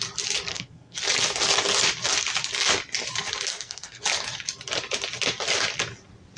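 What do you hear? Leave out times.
Plastic crinkling and rustling in the hands, with small clicks and taps, as graded comic slabs and their packaging are handled.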